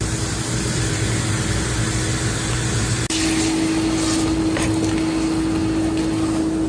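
Pot of water at a rolling boil, a steady hiss under a constant electrical hum, with a faint click about four and a half seconds in. The sound drops out for an instant twice.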